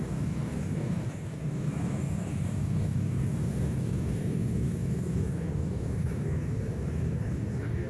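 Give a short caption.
Boeing B-17 Flying Fortress taxiing past, its four Wright R-1820 Cyclone nine-cylinder radial engines running at low taxi power with a loud, steady, low rumble.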